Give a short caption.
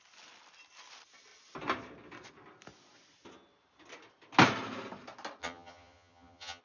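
Packing up a Coleman two-burner propane camp stove.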